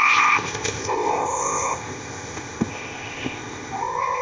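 A cat meowing three times. The first meow, right at the start, rises and is the loudest. A softer, wavering one follows about a second later, and another rising one comes near the end.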